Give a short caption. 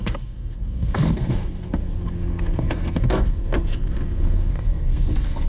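Jeep engine running as it creeps along a dirt road, a steady low rumble heard from inside the cab, with scattered clicks and knocks over it.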